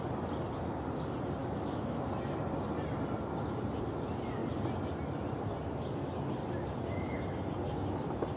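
Outdoor ambience: a steady background rush with a few faint bird chirps.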